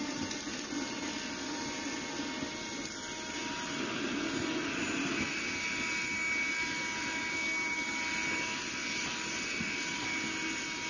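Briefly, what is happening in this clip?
SOWTECH cordless rechargeable hand vacuum switching on.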